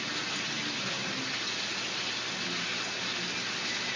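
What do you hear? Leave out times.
Steady, even watery hiss of a saltwater aquarium's circulation and rising air bubbles.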